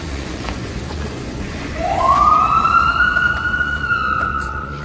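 An emergency vehicle siren starts about one and a half seconds in, with a wail that climbs quickly and then holds a high steady tone. Under it is a low rumble of street traffic.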